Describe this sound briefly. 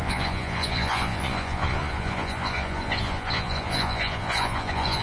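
Aeros ANT electric nanotrike rolling over bumpy grass: a steady low rumble of wheels and wind.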